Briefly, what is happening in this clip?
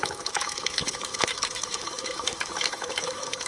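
Underwater sound recorded by a camera below the surface: a steady wash of water noise with many small scattered clicks and crackles throughout.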